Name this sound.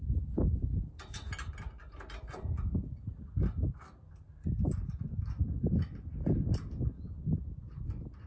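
bolts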